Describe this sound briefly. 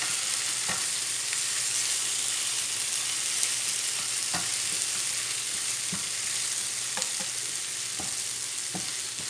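Tomato paste, garlic and oregano frying in oil in a nonstick pan, a steady sizzle that slowly gets quieter. A plastic slotted spoon stirs through it, with scattered clicks and scrapes against the pan.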